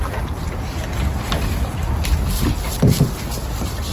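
A large dog drinking from a running garden hose, over a steady low rumble. One short loud sound about three seconds in.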